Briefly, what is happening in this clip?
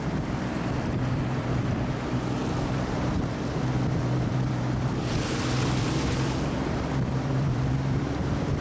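Outboard motor running steadily, pushing a PVC inflatable boat along, with water rushing under the hull and wind on the microphone.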